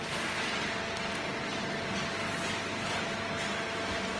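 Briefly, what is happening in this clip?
Horizontal hydraulic paper baling machine and its chain conveyor running steadily: a constant hum from the hydraulic power unit, with clatter and scattered knocks from the conveyor and the waste paper.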